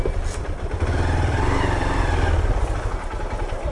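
Motorcycle engine running steadily amid dense city traffic.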